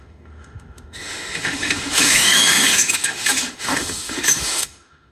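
Cordless drill running a step bit through the sway bar link mounting hole in a UTV's metal A-arm bracket, enlarging the hole to half an inch. The drill winds up about a second in, whines up and down in pitch as the bit cuts, and stops suddenly about four and a half seconds in.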